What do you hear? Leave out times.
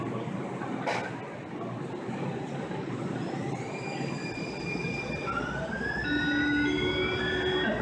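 Siemens S200 light rail train in an underground station: a steady rumble.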